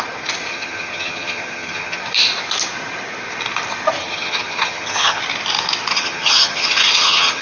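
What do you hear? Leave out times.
Small scissors snipping through painted paper while cutting out circles: a series of quiet, separate snips, with light rustling of the paper being turned in the hand.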